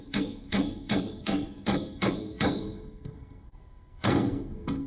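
A hammer taps the steel pin of a New Holland 326 baler's bill hook into the knotter to seat it. A quick run of about eight light taps, roughly three a second, each rings briefly. After a pause comes one hard blow about four seconds in, then a faint tap.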